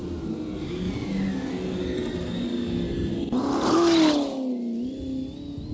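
Simulated engine sound from an ESS-One sound-kit speaker on an electric Traxxas Slash 4x4 RC truck, revving up and down as the truck is driven. About three and a half seconds in there is a louder rush as the truck sweeps past, its engine note swooping up and then falling.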